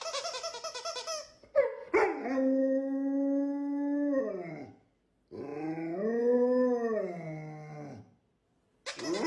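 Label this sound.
dog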